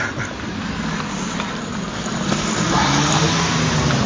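A motor vehicle's engine running nearby, a steady hum that grows louder in the second half.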